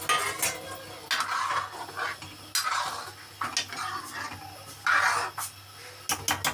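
Metal ladle stirring thick curry gravy in a metal kadhai: a string of sharp, irregular clinks as the ladle strikes the pan's sides, with short wet scraping and sloshing strokes between them.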